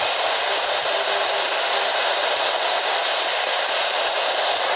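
Spirit box radio sweeping through stations, giving a loud, steady hiss of radio static.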